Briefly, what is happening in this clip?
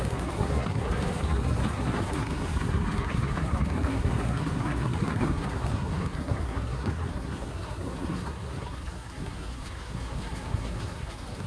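Ford Model T four-cylinder engine running as the car drives along the road, with wind and tyre noise on the microphone.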